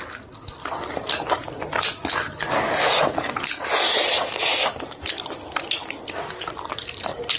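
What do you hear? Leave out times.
A person eating close to the microphone: small freshwater snails in curry bitten and sucked from their shells and chewed with rice, with many short wet smacks and clicks.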